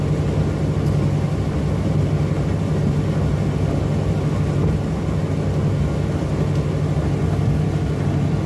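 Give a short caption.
Indesit IDC8T3B condenser tumble dryer running mid-cycle: a steady low hum and rumble from its motor and turning drum, with a few light ticks now and then.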